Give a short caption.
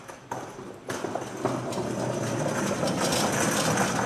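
A few sharp knife strikes on a wooden cutting board as sundae is sliced.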